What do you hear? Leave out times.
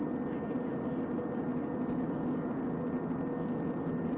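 Jet engine and airflow noise inside the cabin of an Airbus A321 airliner: an even rushing noise with a steady low hum under it.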